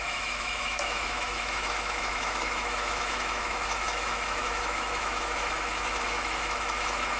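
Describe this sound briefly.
AMA 714B mini lathe running, its motor and spindle giving a steady whine while it turns a titanium bar.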